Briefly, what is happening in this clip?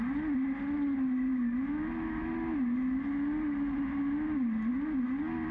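Mini sprint car's motorcycle engine running hard, heard from on board.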